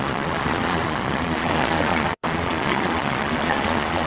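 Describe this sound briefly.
Wind on the microphone over river water as a Waterbus fast ferry passes.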